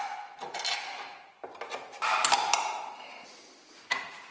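The sheet-metal lid of an oil tin being cut and pried open with a chisel, then bent back with pliers. Several sharp tinny clanks, some left ringing, with metal scraping between them.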